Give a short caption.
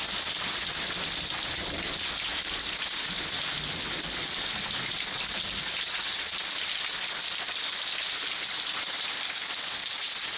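Heavy downpour falling on foliage, ground and standing water, a steady dense hiss.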